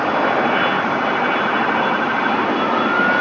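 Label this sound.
jet engine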